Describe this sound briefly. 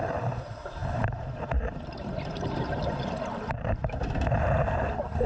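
Sloshing and gurgling of water as heard by a camera underwater or at the waterline, muffled and strongest in the low end. It breaks off abruptly several times and carries straight on.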